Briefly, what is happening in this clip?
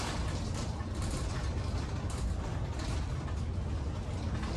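Alexander Dennis Super Pointer Dart single-deck bus driving at speed, heard from inside at the front.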